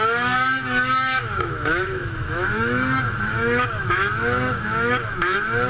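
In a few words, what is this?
snowmobile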